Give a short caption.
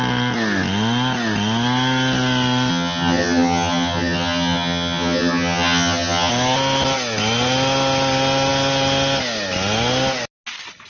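Two-stroke chainsaw engine running and being revved up and down over and over.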